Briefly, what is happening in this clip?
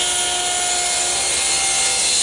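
Table saw running with a steady whine, its blade ripping a taper along a square wooden leg held in a tapering jig.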